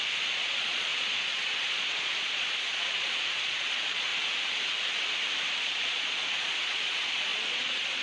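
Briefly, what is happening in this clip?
Waterfall pouring over layered rock ledges: a steady, even rushing hiss of falling water.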